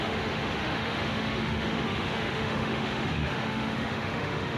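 Steady ride noise from a motorcycle moving with city traffic: a low engine hum under an even rushing noise, with no distinct events.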